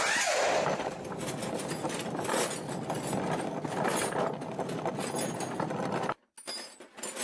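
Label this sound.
power tool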